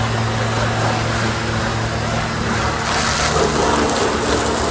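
Garden hose spraying water onto a car's hood and headlights, rinsing off toothpaste polish: a steady hiss of spray that gets brighter about three seconds in. A steady low hum runs underneath.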